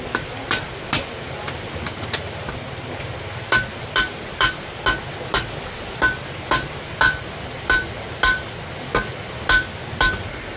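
Hammer blows: a few strikes, a short pause, then a steady run of about a dozen strikes roughly two a second, each with a brief ringing note.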